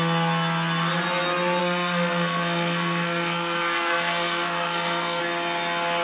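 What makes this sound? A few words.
drone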